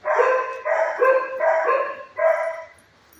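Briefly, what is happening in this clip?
Dogs in shelter kennels barking in about five runs of quick, repeated barks, with short pauses between runs.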